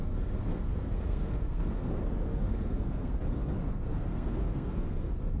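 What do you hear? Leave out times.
A car driving: a steady low rumble of engine and road noise, with wind buffeting the microphone.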